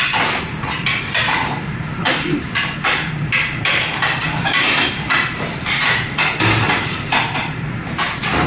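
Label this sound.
cooking utensil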